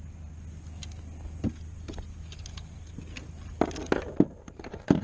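Handling noise: scattered clicks, then a quick run of sharp clicks, knocks and rattles in the last two seconds, over a steady low rumble.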